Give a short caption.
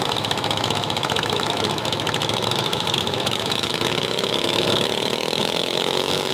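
Loud engines of modified racing rice tractors running and revving.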